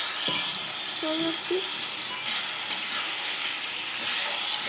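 Masala sizzling as it fries in a kadhai, stirred with a metal spatula that scrapes and knocks against the pan a few times.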